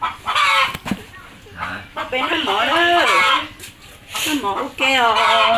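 Domestic chickens clucking, a few drawn-out calls, loudest about halfway through and again near the end.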